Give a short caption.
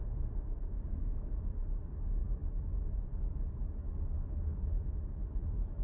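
Steady low rumble of a vehicle driving along a road: tyre and wind noise picked up by a vehicle-mounted action camera's microphone.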